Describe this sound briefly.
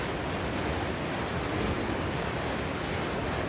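Water gushing out of a culvert under a concrete slab and churning into a concrete irrigation canal.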